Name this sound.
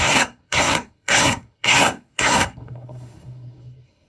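filing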